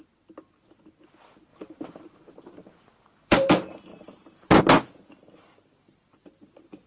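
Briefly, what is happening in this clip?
Hammer blows on a hand impact driver, loosening seized screws in an engine case.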